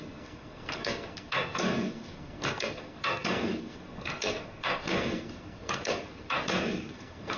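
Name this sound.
chiropractic table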